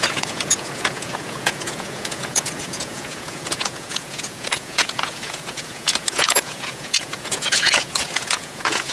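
Thin plastic zip bags crinkling, with carbon-fibre frame plates and small metal parts clicking against each other and the cutting mat as they are unpacked: a scatter of sharp clicks, the loudest about four and a half and six and a half seconds in. Faint rain noise sits underneath.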